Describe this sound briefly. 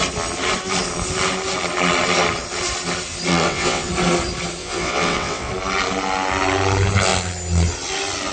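Blade Fusion 550 electric RC helicopter in flight: the main rotor and motor whine.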